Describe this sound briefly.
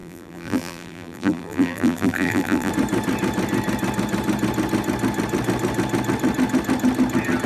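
Computerized home embroidery machine starting to stitch.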